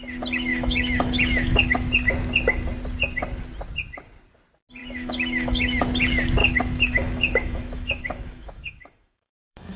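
Fowl clucking and chirping in quick short calls over a steady low hum; the same four-second stretch is heard twice, with a short break between.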